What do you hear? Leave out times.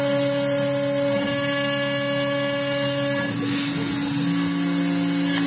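CNC router milling with a small end mill: the spindle runs at a steady high whine.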